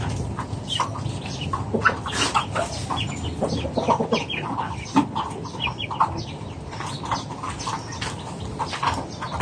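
Chickens clucking quietly in short, scattered calls, mixed with a few light ticks.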